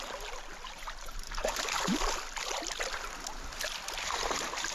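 Stream water sloshing and splashing close to the microphone over a steady rush of current, with a louder splash about two seconds in.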